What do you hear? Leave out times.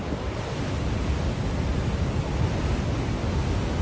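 Muddy flash-flood water rushing and pouring over rocks in a loud, steady rush.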